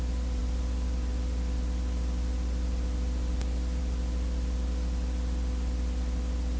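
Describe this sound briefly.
Steady electrical buzz with hiss on the audio track of a silent 8mm film transfer: a heavy low hum with a stack of steady overtones above it, unchanging throughout, and a few faint ticks. It is noise from the transfer, not sound from the scene.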